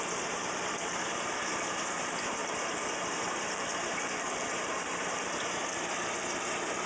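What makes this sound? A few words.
aquarium equipment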